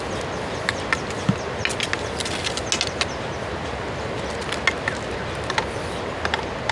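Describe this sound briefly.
Scattered small clicks and taps as a wire barb is worked onto a wooden fishing-arrow shaft by hand.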